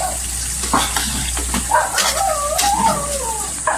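A drawn-out, wavering animal whine starts about two seconds in and lasts about a second and a half. Under it are a few light clicks and a faint sizzle from the wok of coconut milk on the stove.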